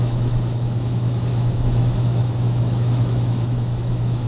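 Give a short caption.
A steady low hum with a faint even hiss, unchanging throughout.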